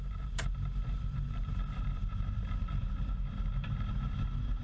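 Motorboat engine running steadily at speed, a low drone with water rushing past the probe arm. A single sharp knock about half a second in.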